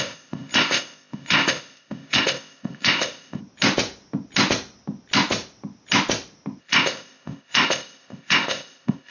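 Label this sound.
pin nailer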